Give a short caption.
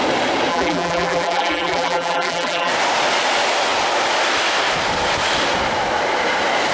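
Electric-hauled intermodal freight train passing close at speed.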